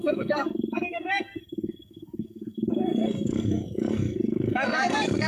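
Dirt bike engine running with a rapid low buzz, under people shouting and calling out. The shouting gets loud near the end.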